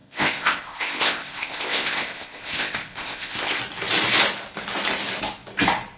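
A bag of flour rustling and crackling as it is picked up and opened, in a run of dense crackles, with a sharp knock near the end.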